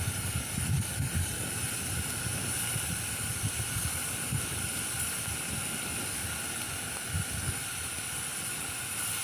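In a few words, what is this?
wind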